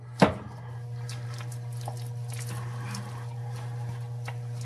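Silicone spatula scraping mashed banana out of a small ceramic bowl into a larger bowl: a sharp knock about half a second in, then faint scattered clicks and scrapes. A steady low hum runs underneath.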